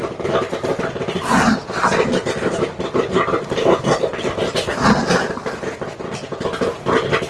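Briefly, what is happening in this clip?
Popcorn kernels popping rapidly and densely in the machine's pot, a continuous crackle of sharp pops over a steady hum from the 12-volt stirrer motor.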